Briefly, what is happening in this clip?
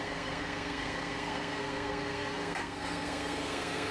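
Home-made hydraulic press's pump running steadily under load, with scattered sharp cracks and clicks as the motorcycle battery is squeezed.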